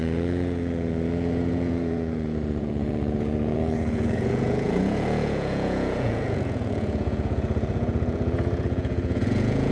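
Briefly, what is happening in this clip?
CFMoto 500A ATV's single-cylinder engine heard from the rider's seat, revving up and down continuously as the throttle is worked through mud. Its pitch rises and falls in repeated swells.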